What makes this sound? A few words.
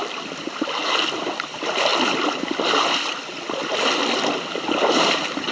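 wading footsteps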